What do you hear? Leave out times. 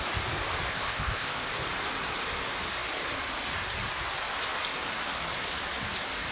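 Steady outdoor background noise: an even hiss with an unsteady low rumble and no distinct event.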